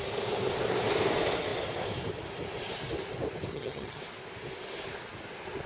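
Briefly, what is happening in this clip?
An ÖBB electric locomotive and its passenger coaches passing close by at speed.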